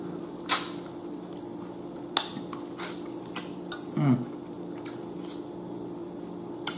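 Close-up eating sounds: scattered lip smacks and wet chewing clicks as baked tilapia is picked off the bone and eaten by hand, with a brief hum of the eater's voice about halfway through.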